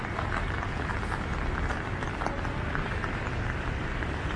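City street ambience: a steady low traffic rumble and general street noise, with scattered light clicks and taps running through it.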